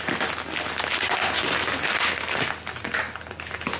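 Plastic postal mailer envelope crinkling in irregular bursts as it is pulled at and cut open with a knife.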